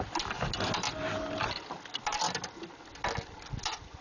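Irregular clicks, rattles and rustling as a just-landed smallmouth bass is handled and unhooked by hand, with a brief squeak-like tone about a second in.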